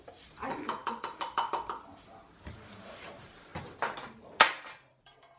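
A metal food can knocking as it is tapped and handled while cream is emptied into a blender jar, with several sharp knocks and the sharpest about four and a half seconds in.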